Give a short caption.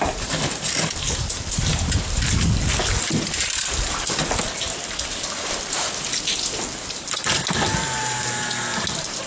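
Liquid trickling and dripping, with scattered sharp clicks and small knocks.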